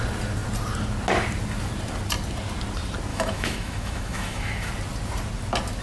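Plastic toy golf clubs and bag being handled, giving about half a dozen scattered clicks and knocks, the sharpest about a second in, over a low steady rumble.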